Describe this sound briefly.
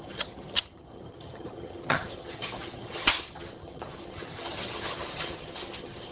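Dishes and utensils clinking and knocking in a kitchen.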